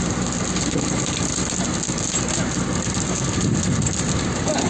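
Open fire crackling as a truck crane and dry grass burn: a steady hiss scattered with many sharp pops.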